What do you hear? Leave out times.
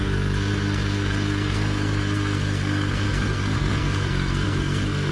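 Kawasaki ZX-10RR's inline four-cylinder engine idling steadily through a full Graves titanium exhaust.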